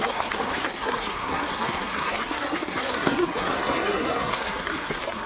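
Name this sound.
river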